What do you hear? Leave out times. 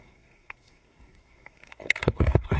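Water churning and gurgling around a camera dipped underwater, with knocks and clicks.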